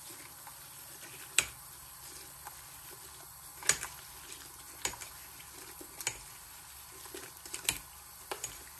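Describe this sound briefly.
A metal spoon stirring apple pieces in syrup in a stainless steel pot. There are scattered light clinks of the spoon against the pot and soft wet sounds of the fruit and liquid.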